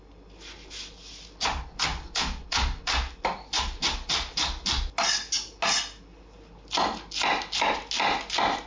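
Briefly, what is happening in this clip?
Chef's knife chopping an onion on an end-grain wooden cutting board.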